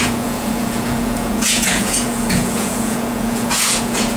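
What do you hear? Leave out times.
Handling noises: a few short knocks and scrapes as a laptop is set down on a wooden counter and a bowling ball is turned on the scanner stand, over a faint steady hum.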